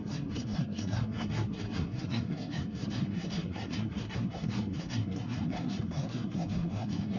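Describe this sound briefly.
Farrier's hoof rasp filing a horse's hoof in repeated scraping strokes, dressing the trimmed hoof.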